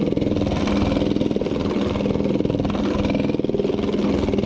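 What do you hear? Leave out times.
Power hammer running without a break, its high-crown nylon-topped die rapidly striking a sheet-metal panel as the panel is shaped into a dome.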